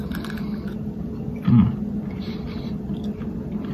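Chewing of a crispy breaded chicken bite: faint, irregular crunches close to the mouth, with a short 'mm' about halfway through.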